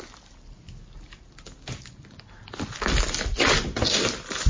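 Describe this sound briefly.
Hands kneading, stretching and squeezing glossy slime mixed with foam beads and sprinkles: sticky crackling and popping in bursts.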